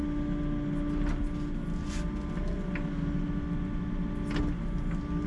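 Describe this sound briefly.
Volvo excavator's diesel engine and hydraulics running steadily under digging load, with a strong steady hum, heard from the cab.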